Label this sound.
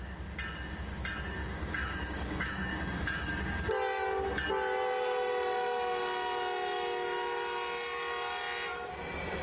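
freight train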